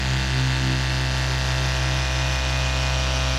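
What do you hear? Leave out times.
Dual-action polisher with a foam pad running steadily, working cutting compound over sanding scratches in car clear coat: a steady electric motor hum.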